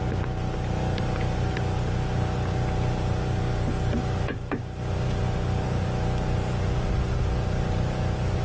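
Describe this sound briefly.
A steady engine-like motor drone with a constant pitched hum.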